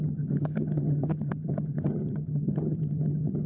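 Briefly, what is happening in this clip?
Wind buffeting the microphone and the rumble of mountain bike tyres rolling over a dirt trail at speed, with frequent sharp clicks and knocks as the bike goes over bumps.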